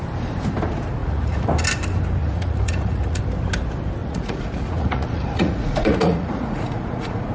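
Scattered small metal clicks and taps as a turbo oil feed line's banjo bolt and copper washers are handled and fitted by hand at the top of the turbocharger, the loudest cluster about five and a half seconds in.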